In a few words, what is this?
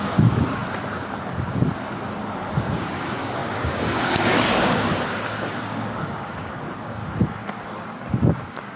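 wind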